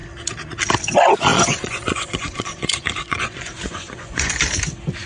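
Fishing reel being cranked to bring the lure back in, a fast run of small clicks, with a loud breathy huff about a second in and a softer one near the end.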